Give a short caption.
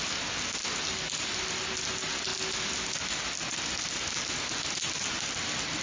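Steady rain falling on wet, puddled pavement: a constant hiss with many sharp drop ticks scattered through it.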